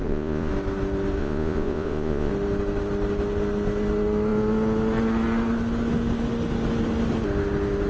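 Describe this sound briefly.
Kawasaki ZX-10R's 1000cc inline-four engine running at freeway speed, with a steady rush of wind and road noise.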